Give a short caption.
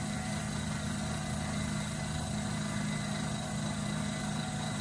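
Vertical milling machine running.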